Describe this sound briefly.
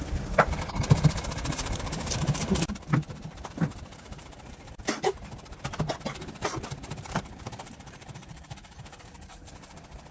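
Chef's knife chopping on a bamboo cutting board. First comes fast, dense chopping through fresh herbs.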